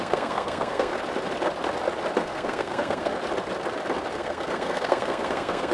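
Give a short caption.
Heavy rain falling steadily: a dense, even patter of drops that holds at the same level throughout.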